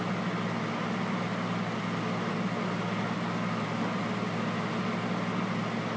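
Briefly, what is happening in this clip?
A steady low hum, like a motor or appliance running, unchanging throughout.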